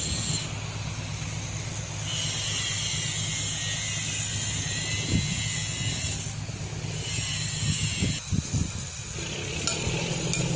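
Fishing-harbour ambience dominated by diesel engines running with a steady low hum. A high hiss cuts in and out several times, there are a few short knocks about eight and a half seconds in, and the hum grows stronger near the end.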